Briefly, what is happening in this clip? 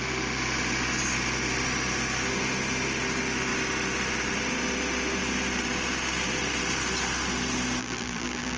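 Case 1840 skid steer's diesel engine running steadily under hydraulic load as the loader arms lift the bucket.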